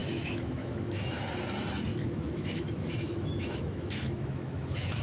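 Aerosol spray-paint can hissing in a series of short bursts with brief pauses, as black paint is sprayed onto a metal flower-pot stand.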